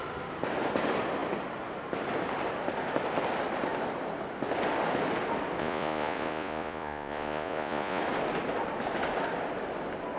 Ln., Tonghua St., Da’an Dist. - The sound of firecrackers and fireworks
The sound of firecrackers and fireworks, There are nearby temple festivals
Sony Hi-MD MZ-RH1 + Sony ECM-MS907
Taipei City, Taiwan, 13 February 2012